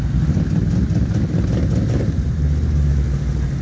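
Can-Am Renegade XMR 1000R ATV engine idling close by, a steady low rumble that swells briefly about two and a half seconds in.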